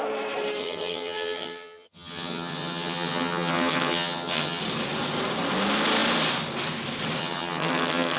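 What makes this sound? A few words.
race car engine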